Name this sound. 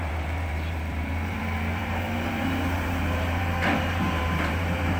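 excavator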